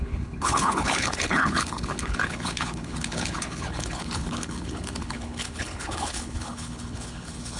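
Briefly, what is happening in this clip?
A small dog growling at another dog: a fast rasping growl.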